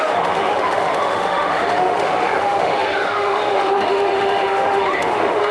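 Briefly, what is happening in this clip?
A stadium crowd cheering: many voices shouting and chanting together, steady and loud, with held tones running through it. This is the baseball cheering section in the stands.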